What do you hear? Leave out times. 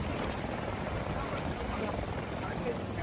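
Steady noise of a helicopter, heard from inside its cabin at the open door, with faint voices under it.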